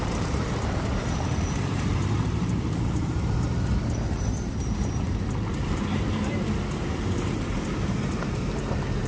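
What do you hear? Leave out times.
Motor trike engines running as a procession of trikes rolls slowly past one after another, a steady overlapping low engine sound.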